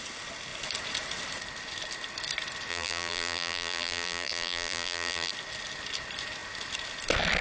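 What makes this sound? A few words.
speargun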